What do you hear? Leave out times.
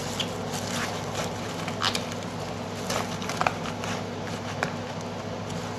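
A hand rummaging through romaine lettuce in a plastic clamshell salad container: scattered light rustles and small plastic crinkles over a steady low hum.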